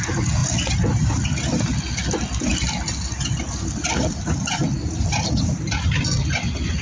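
Footsteps at walking pace on a paved path, with wind rumbling on the microphone.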